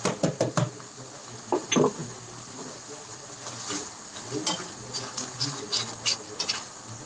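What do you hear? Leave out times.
Chili spice paste sizzling quietly in a nonstick wok while a plastic spatula stirs it, scraping and tapping against the pan in short bunches of strokes.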